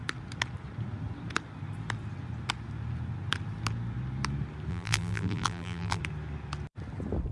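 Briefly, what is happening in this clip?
Baseballs popping into leather gloves again and again at irregular moments as several players play catch, over wind rumble on the microphone.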